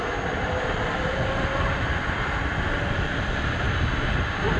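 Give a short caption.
Dualtron Thunder electric scooter's hub motors whining, the pitch rising as the scooter accelerates.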